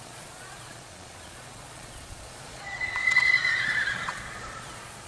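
A horse whinnying once, about three seconds in: a loud, high call lasting about a second and a half that wavers and then falls away.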